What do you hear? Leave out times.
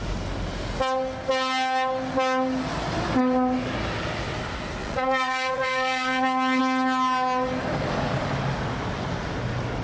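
Truck air horns sounding over passing diesel tractor units.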